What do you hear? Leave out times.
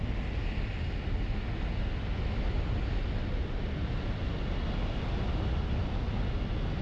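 Car driving on city streets: steady road and tyre noise with engine rumble and some wind on the microphone.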